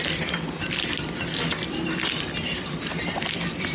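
A person chewing a mouthful of soft food (rice, pasta and chicken) close to the microphone: faint, irregular wet mouth clicks and smacks.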